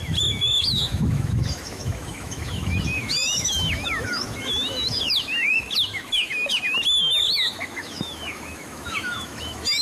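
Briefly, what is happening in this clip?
Oriental magpie-robin singing.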